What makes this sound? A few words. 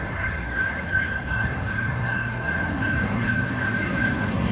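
crossing bell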